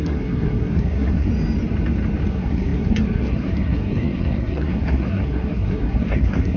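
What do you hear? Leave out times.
Steady low rumble inside an airliner cabin as the jet taxis after landing, its engines running at low power and the airframe rolling over the taxiway, with a steady low hum under it.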